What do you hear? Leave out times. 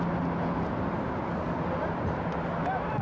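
Steady roar of traffic on a nearby highway under outdoor soccer-field ambience, with faint distant voices and a couple of brief knocks.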